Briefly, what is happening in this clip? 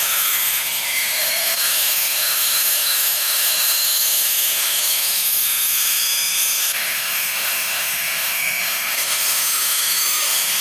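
Handheld angle grinder with a cutting disc slicing through thick steel plate: a loud hissing grind over the motor's steady whine.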